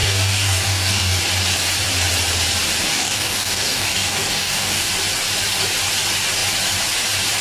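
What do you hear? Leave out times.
Marinated lamb pieces sizzling steadily in a frying pan over a gas burner.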